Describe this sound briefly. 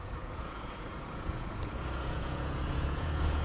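Honda motorcycle engine pulling away and accelerating.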